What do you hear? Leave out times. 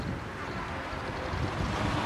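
Street traffic on a camcorder's own microphone: single-decker buses' diesel engines running and pulling away, with wind noise on the microphone. The noise swells and eases in three long surges.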